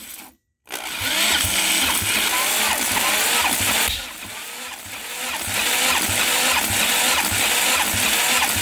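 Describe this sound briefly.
See-through Briggs & Stratton single-cylinder engine on fuel injection being cranked over through its crankshaft nut.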